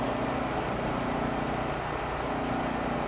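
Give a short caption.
An engine running steadily at low revs, a low hum with a slightly wavering pitch.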